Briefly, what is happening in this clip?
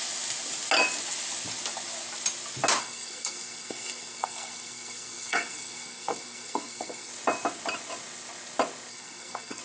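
Irregular clinks and taps of a utensil as fried chopped vegetables are scraped from a pan into a glass bowl, over a faint sizzle fading away.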